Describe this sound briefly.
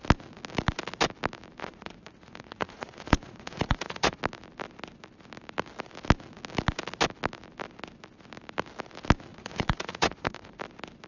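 Old-film crackle effect: irregular pops and clicks over a faint hiss of static.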